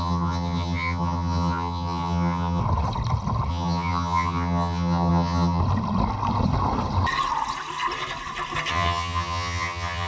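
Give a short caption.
Underwater wet arc welding heard through the water: dense, low crackling and bubbling from the arc and the gas bubbles it releases. There are several cuts.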